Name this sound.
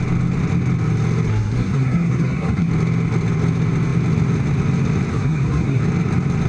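race car engine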